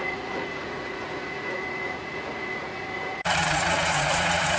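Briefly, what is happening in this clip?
Dewulf root-crop harvester and its tractor running in the field, a steady machine hum with two held whining tones.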